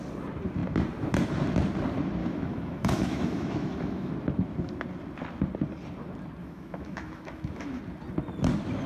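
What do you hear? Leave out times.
Fireworks going off: sharp bangs at irregular intervals.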